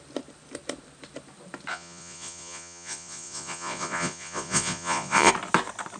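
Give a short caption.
Close handling noise from a cordless drill being reassembled: small clicks, taps and plastic rustles as the motor and gearbox are handled and fitted into the plastic housing.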